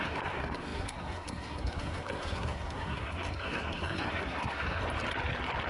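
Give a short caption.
A bike rolling over a gravel and dirt path, with wind on the microphone and scattered clicks and rattles.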